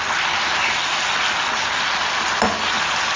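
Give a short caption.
Chicken pieces, onions and curry leaves sizzling in oil in a kadai while being stirred with a steel spoon.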